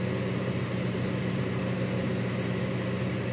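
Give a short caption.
Steady low hum that does not change, with a faint high whine above it.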